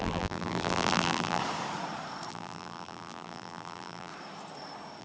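Night-time outdoor ambience: a vehicle's noise swells about half a second in and fades away, leaving a steady low hiss with a faint high steady tone.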